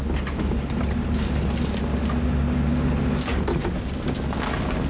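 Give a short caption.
Diesel engine of a tracked timber harvester running steadily under hydraulic load, heard inside the cab. Scattered sharp knocks and cracks come as the harvester head works small spruce stems.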